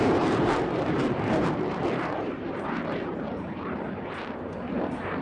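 F-16 fighter jet's engine noise passing overhead: a loud, rushing noise with a crackling edge that loses its high end about two seconds in and then fades steadily as the jet moves away.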